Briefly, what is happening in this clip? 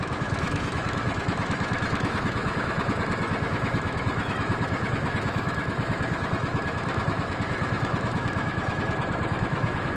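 Outrigger motorboat's engine running steadily, heard from on board.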